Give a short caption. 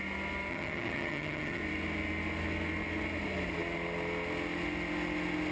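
Open-cockpit vintage race car's engine heard from the cockpit, running steadily under load.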